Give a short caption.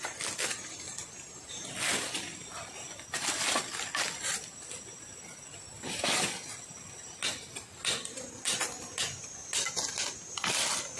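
Rustling of dry leaves and sticks being handled.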